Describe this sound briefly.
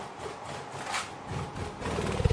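Budgerigars flapping their wings in several short flurries of rapid fluttering strokes.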